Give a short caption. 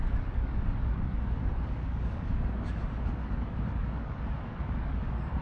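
Steady road traffic noise: a low rumble with an even hiss above it.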